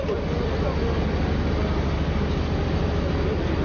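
A loud, steady mechanical rumble with a fast, even low pulse, with faint indistinct voices under it.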